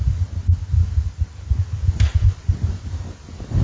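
Handling noise from a handheld microphone as it is taken off its stand and carried: a run of irregular low thumps and bumps, with a brief rustle about two seconds in.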